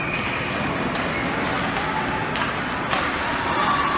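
Ice hockey rink ambience during play: a steady wash of noise with a few scattered sharp clacks and faint distant voices.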